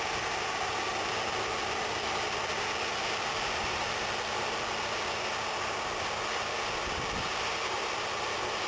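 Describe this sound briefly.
CLAAS combine harvester running steadily while harvesting sunflowers: an even machine drone of engine and threshing gear.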